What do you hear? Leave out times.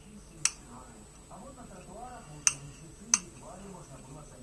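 Rotary vegetable peeler's plastic blade head clicking as it is turned on its handle: three sharp clicks.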